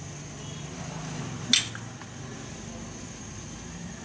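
Hands placing chopped capsicum and black olives on a pizza base in a metal tray, over a low steady background hum, with one sharp click about one and a half seconds in.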